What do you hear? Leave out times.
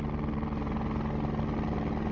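Airbus AS350 B1 Écureuil helicopter approaching to land.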